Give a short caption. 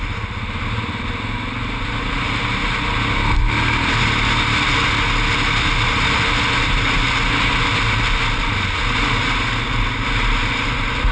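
ATV engine running under throttle while riding over sand.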